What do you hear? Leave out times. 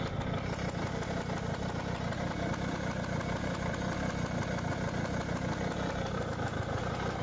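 Yamaha PW80's small single-cylinder two-stroke engine running steadily at idle, freshly rebuilt after a broken piston had locked it up.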